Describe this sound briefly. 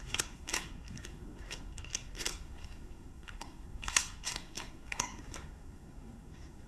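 Crinkling of a Magnum Double Chocolate bar's wrapper handled between the fingers.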